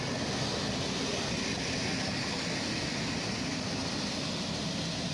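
Passenger coaches of a locomotive-hauled train rolling slowly along the platform, a steady low rumble of wheels on rail.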